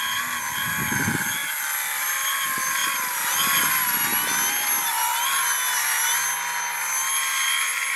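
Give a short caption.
Electric motor and propeller of an Aerokinetix Yak 55M Pro foam 3D aerobatic RC plane whining as it hovers on its prop and manoeuvres, the pitch rising and falling with the throttle. A few brief low rumbles come through.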